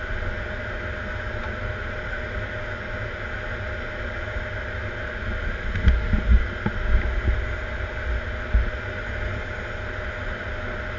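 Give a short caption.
Caterpillar 140M Series 2 motor grader's diesel engine running steadily under load, heard from inside the cab, with a few low thumps late on.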